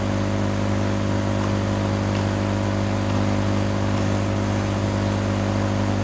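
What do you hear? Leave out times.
Steady low electrical mains hum.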